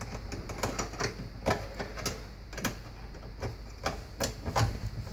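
Scattered light clicks and taps as a screw and driver bit are fitted against a dishwasher's metal mounting tab, with the drill not yet running.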